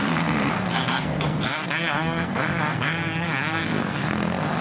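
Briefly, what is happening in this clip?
Two-stroke 250 motocross bikes, a Honda CR250 among them, racing. Their single-cylinder engines rev up and fall back again and again as they are throttled through corners and jumps, with more than one bike heard at once.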